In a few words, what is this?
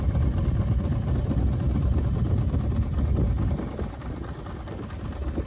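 motorcycle engine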